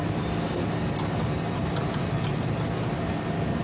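Steady mechanical hum and low rumble holding a few even tones, with a few faint clicks.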